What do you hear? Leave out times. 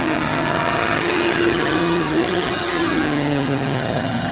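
Kawasaki Ninja H2R's supercharged inline-four heard onboard, at speed.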